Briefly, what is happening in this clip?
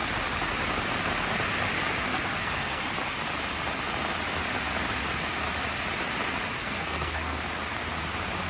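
Heavy downpour of rain: a steady, even hiss of rain falling hard.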